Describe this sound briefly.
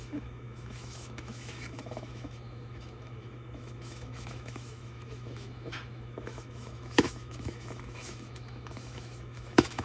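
Hands handling a cardboard drone box: fingers rubbing and scraping on the cardboard, with a few sharp taps.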